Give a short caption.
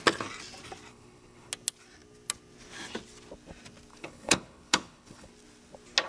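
Irregular clicks and light knocks of metal retaining clips and cooler hose fittings being handled and pushed into a car radiator, over a faint steady hum.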